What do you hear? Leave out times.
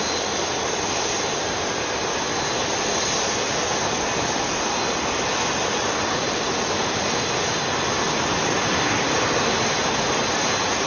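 Airbus A340-600's four Rolls-Royce Trent 500 turbofans at taxi idle: a steady jet rush with a thin high whine.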